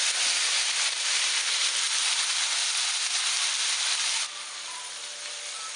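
Chopped vegetables sizzling loudly in hot oil in a kadai, just after being tipped in. The sizzle drops off suddenly about four seconds in as they are stirred.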